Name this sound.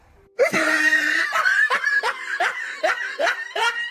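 laughter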